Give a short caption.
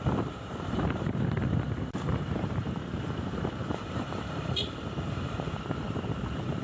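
Motorcycle running along a road at riding speed, with wind buffeting the microphone as a heavy, unsteady rumble over the engine.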